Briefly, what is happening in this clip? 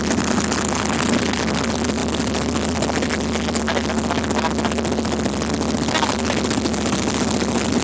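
Drag race car engines running steadily at the strip.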